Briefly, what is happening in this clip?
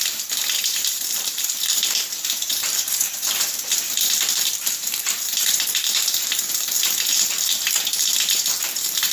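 Water pouring from a spout into a tub already full of water, splashing steadily with a constant patter and crackle of droplets.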